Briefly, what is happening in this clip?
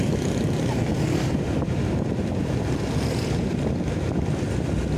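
Motorcycle engine running steadily under way, with road noise.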